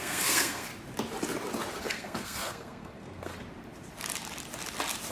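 A cardboard packaging box opened by hand: the lid sliding off with a scraping swish, then the rustle of the packing inside, a fabric drawstring bag and plastic-wrapped parts, being handled in a series of swishes.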